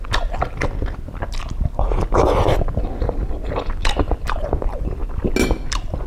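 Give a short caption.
A person eating up close: chewing.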